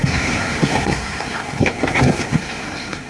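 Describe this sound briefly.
Jeep Wrangler's tyres crunching and grinding over loose rock as it crawls slowly through a rock garden.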